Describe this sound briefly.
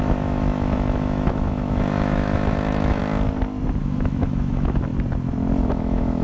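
Yamaha YZF-R125's 125 cc single-cylinder four-stroke engine pulling the bike along.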